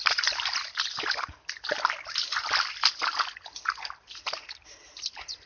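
Wet squelching and crackling of soaked mud underfoot, in irregular bursts with short breaks.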